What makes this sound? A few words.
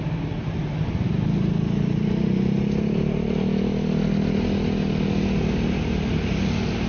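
vehicle engine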